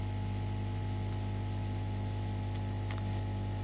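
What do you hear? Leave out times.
Aoyue 968A+ rework station's hot-air section running, with a steady hum as its heater warms up towards the set temperature.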